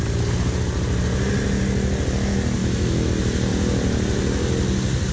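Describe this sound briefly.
ATV engine running under way on a muddy trail, its pitch rising and falling as the throttle opens and closes.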